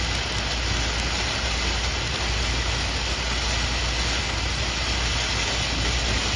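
Silent Insanity fountain firework spraying sparks with a steady, even hiss.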